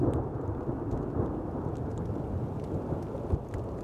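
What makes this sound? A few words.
thunder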